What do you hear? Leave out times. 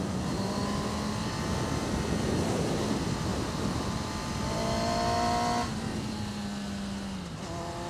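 Sport motorcycle engine running under way over rushing wind and road noise.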